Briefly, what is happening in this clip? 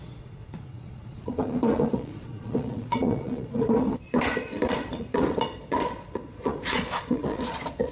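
Steel spoon scraping and clinking against a metal kadhai, in many quick irregular strokes, as a soft milk-powder dough is stirred and pressed around the pan.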